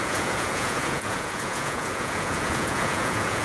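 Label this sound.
hailstorm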